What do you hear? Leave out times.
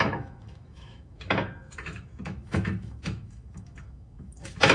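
A steel aftermarket rear sway bar knocking and clunking against a Nissan 350Z's underside and rear suspension as it is maneuvered into place.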